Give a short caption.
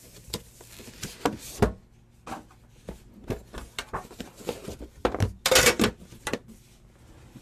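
Cardboard trading-card box and cards being handled: scattered clicks and taps.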